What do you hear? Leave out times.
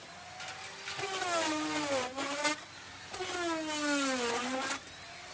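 Electric power saw cutting wood, its motor pitch sagging again and again as the blade bites and rising back as it frees up, with quieter spells of lighter running between cuts.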